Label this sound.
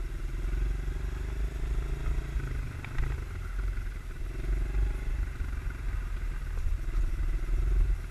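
motorcycle engine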